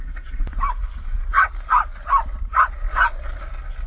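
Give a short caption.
Small terrier yipping in quick, short, high barks that come in clusters, over a low steady rumble.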